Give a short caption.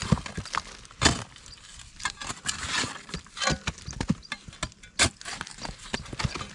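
A hoe striking and prying at hard, sun-dried cracked mud, with clods knocking together and crumbling. Irregular sharp knocks and gritty scrapes.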